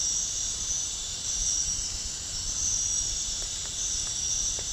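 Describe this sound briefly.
Steady high-pitched chorus of night insects, with a pulsing, shimmering layer over a continuous drone.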